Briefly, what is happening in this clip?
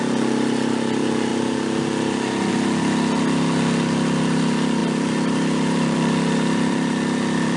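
Lehr 2.5 hp propane four-stroke outboard running steadily under way, pushing a canoe, with water rushing along the hull.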